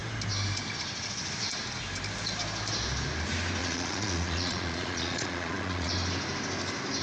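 A steady low hum, with short high chirps coming and going and a few light clicks.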